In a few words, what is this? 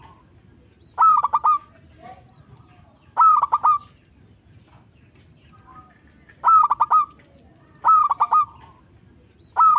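dove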